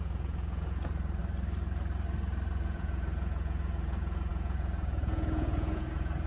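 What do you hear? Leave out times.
Massey Ferguson tractor engine running steadily as the tractor is driven along orchard rows.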